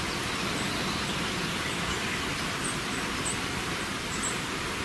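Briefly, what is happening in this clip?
Steady outdoor background hiss with faint, scattered high chirps.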